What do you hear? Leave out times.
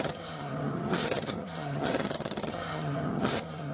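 Audi RS4 B8's 4.2-litre V8 through a custom straight-pipe exhaust, free-revving at a standstill.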